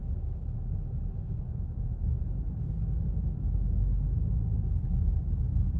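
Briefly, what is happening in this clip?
Steady low rumble of road and engine noise inside the cabin of a 2020 Toyota Corolla being driven.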